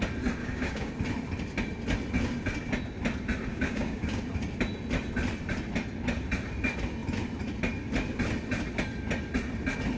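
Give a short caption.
WAP7 electric locomotive and its train of passenger coaches running past.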